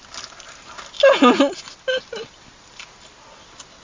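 A short, wordless vocal sound with a wavering pitch about a second in, loud against an otherwise quiet car interior, with a couple of brief softer vocal sounds just after it.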